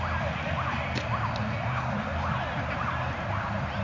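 Siren wailing in a fast, repeated up-and-down sweep, about two cycles a second, over a low rumble.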